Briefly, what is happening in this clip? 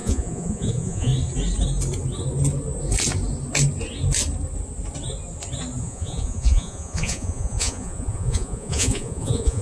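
Summer forest ambience: bird chirps and a scattering of sharp clicks over a steady high-pitched drone.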